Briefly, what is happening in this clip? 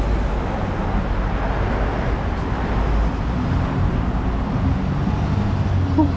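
Road traffic on a busy city street: cars and buses passing, a steady low rumble.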